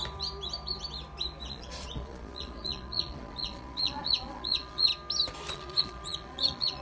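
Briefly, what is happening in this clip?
Newly hatched chicken chicks peeping loudly and continuously.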